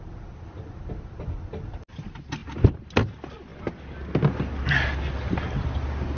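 Clicks and knocks of a minivan door being unlatched and opened, followed by a steady low hum.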